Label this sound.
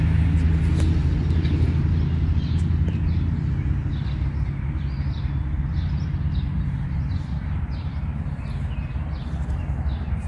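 birds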